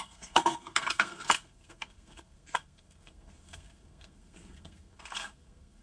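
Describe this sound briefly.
Knocks and clatter of wood and tools being handled.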